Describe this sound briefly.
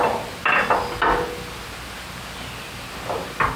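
Metal clanking and knocking as a steel trailing arm is worked into its frame bracket on a pickup's rear suspension. The knocks come in uneven clusters, some leaving a short ringing note.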